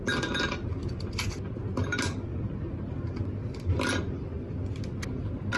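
Ice cubes dropped by hand into a glass mug, clinking and clattering against the glass in about five separate drops, the first the loudest.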